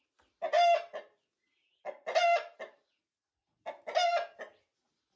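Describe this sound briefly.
Chicken cackling.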